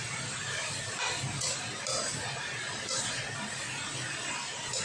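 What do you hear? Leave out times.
Plastic spatula stirring diced vegetables in a nonstick wok: irregular taps and scrapes of the spatula against the pan over a steady sizzle.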